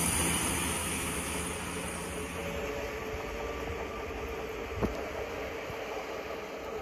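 Arriva Alstom Coradia LINT diesel railcar moving away after passing close by, its engine drone and wheel noise fading steadily. A single sharp knock sounds about four and a half seconds in.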